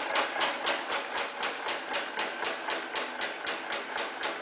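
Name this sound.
punching press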